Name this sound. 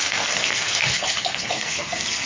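frying onions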